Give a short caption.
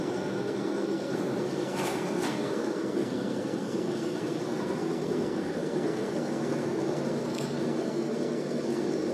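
Electric motors and gearboxes of scale RC crawler trucks whining steadily at low speed as they crawl over a concrete pipe obstacle.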